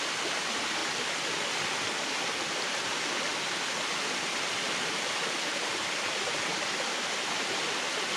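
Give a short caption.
Waterfall: water falling and rushing over rocks in a steady, unbroken rush.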